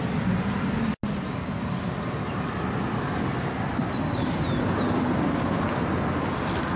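Steady outdoor background rumble, with a few short high chirps about three seconds in and a brief dropout just over half a second in.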